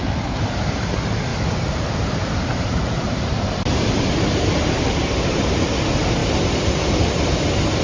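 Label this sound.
waterfall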